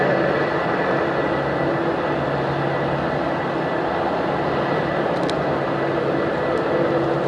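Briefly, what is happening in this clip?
Jet airliner engines running steadily at low power.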